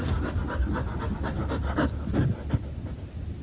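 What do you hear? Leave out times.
Border Collie panting faintly in quick, short breaths after running through its play tunnel.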